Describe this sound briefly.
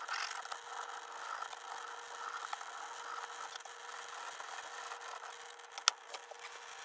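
Tap water running steadily from a faucet into a utility sink while a bolt is rinsed under it. A few knocks come first.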